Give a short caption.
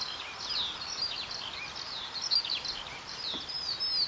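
Birds chirping in a dense, continuous chorus of quick high notes, over a faint background rumble.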